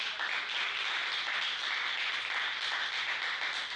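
Audience applauding: dense, loud clapping that breaks out suddenly and keeps going.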